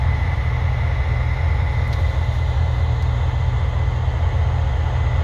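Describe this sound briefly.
Case IH 9240 track combine running while it harvests corn.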